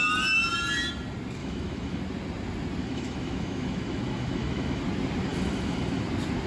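Metro-North Hudson Line train with its wheels squealing against the rails in a high, wavering tone that stops about half a second in. After that only a steady low rumble of the train rolling along the track remains.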